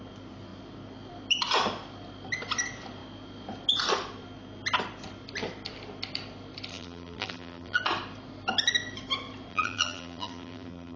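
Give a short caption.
Pet monkey giving many short, high squeaks and chirps, mixed with sharp clicks and clatter, over a steady low hum.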